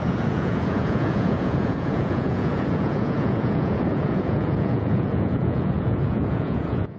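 Jet blast from a large aircraft's engines at takeoff thrust: a loud, steady rush of noise with wind and blown sand buffeting the microphone. It stops suddenly near the end.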